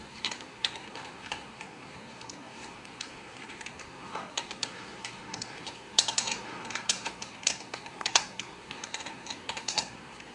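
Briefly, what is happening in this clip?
Computer keyboard typing.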